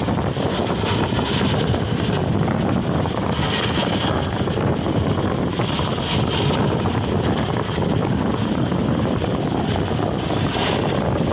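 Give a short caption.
Steady road and wind noise from a moving vehicle, with wind buffeting the microphone.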